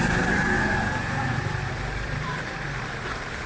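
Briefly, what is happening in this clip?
A motor vehicle passing close by on a city street.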